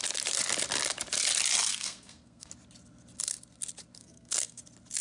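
Foil wrapper of a 1993-94 Fleer Ultra hockey card pack crinkling and tearing as it is pulled open, for about two seconds. Then come a few light snaps and scrapes of the cards being handled, and a soft bump near the end.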